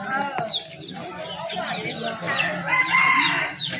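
A rooster crowing about two and a half seconds in, among repeated short, high chirps that slide down in pitch.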